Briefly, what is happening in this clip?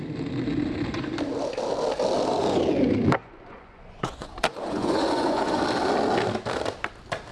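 Skateboard wheels rolling on asphalt, with sharp clacks of the board hitting the ground.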